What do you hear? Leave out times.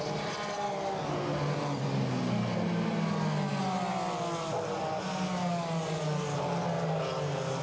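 American Le Mans Series race cars passing one after another on a road course, several engines overlapping. Their notes repeatedly fall and rise as the cars brake, shift and accelerate through the bend and past.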